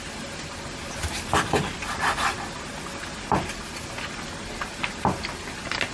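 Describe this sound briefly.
Kitchen knife slicing through a seared steak and knocking on a wooden cutting board.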